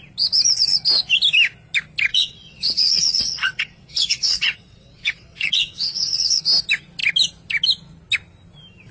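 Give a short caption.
Oriental magpie-robin singing a long, varied run of sharp whistled phrases. The notes rise and fall, are mixed with clicks, and come in quick bursts separated by short pauses.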